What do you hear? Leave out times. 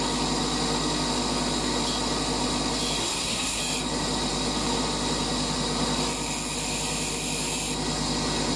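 Bench grinder running with a steady motor hum while a twist drill bit is ground against its wheel to sharpen it. The grinding rasp shifts a few times.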